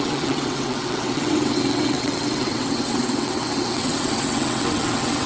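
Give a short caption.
Ryobi 40V brushless cordless snow shovel running, its motor and rotor humming steadily as it clears light snow.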